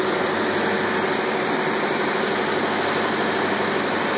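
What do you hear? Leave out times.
Steady, loud din of cassava starch processing machinery running, with a faint low hum.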